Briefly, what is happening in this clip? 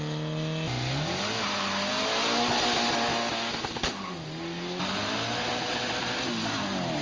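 Drag-racing cars, among them a turbocharged VW Beetle, launching and accelerating hard. The engines rev up through the gears, their pitch climbing and falling back again and again as they shift.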